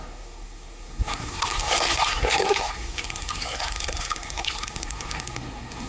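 Water splashing and sloshing at the lake surface as a hooked carp swirls at the end of the line. There are a few sharp splashes between one and two seconds in, then fainter lapping.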